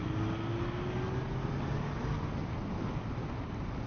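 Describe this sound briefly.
Motorcycle riding along at road speed.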